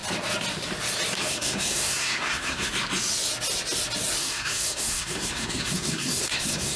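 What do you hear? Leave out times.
Hand-sanding a pine dresser top with a sanding pad.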